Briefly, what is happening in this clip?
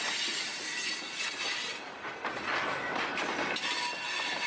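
Freight train cars rolling past: a loud, steady rolling noise with repeated clicks as the steel wheels cross rail joints, and a faint high squeal from the wheels.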